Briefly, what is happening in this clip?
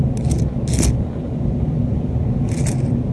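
Copper pennies clinking and clicking against one another as fingers slide and turn them over on a cloth mat: light, irregular taps, some in quick clusters, over a faint low hum.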